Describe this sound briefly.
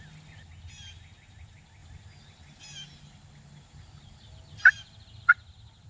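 Wild turkey yelping.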